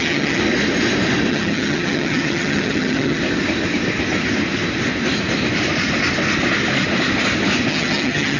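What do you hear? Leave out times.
Freight train of refrigerated boxcars rolling past close by, its steel wheels rumbling and clacking on the rails.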